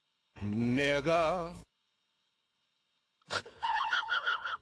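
A single drawn-out vocal sound with a wavering pitch, about a second long. It is followed by nearly two seconds of silence, then a run of quick, choppy, higher-pitched vocal sounds starting about three and a half seconds in.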